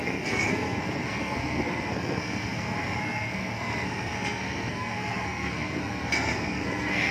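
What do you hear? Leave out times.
Steady low drone of ship engines and machinery, with constant hums and a higher tone that wavers up and down over and over.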